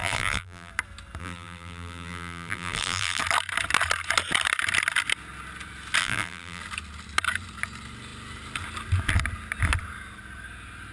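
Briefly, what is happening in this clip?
Snowmobile engine running steadily while the machine pushes through snow-laden branches. Loud crackling, swishing bursts of branches and snow sweeping over the machine and the rider's helmet come and go.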